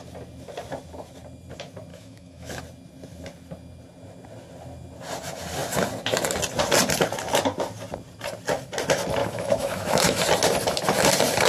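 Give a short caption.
Paper rustling and scraping as a sheet of junk mail is waggled back and forth under a door and pawed at by a cat.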